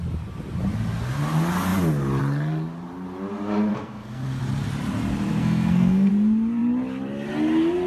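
A BMW M4's twin-turbo straight-six accelerates hard, its revs climbing, dropping with an upshift about one and a half seconds in, then climbing again. Then a Lamborghini Aventador's V12 accelerates away, its revs rising through the gears.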